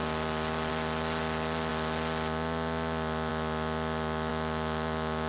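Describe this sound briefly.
Middleweight supersport motorcycle engine held flat out at a steady high pitch, with heavy wind rush, on the banking at over 160 mph.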